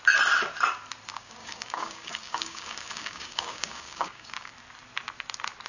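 Mustard seeds and urad dal sizzling in hot sesame oil in a nonstick kadai, a tempering for idli batter, with many small sharp pops and crackles as the mustard seeds burst. The sizzle is loudest in the first second, and a steel spoon scrapes and stirs in the pan.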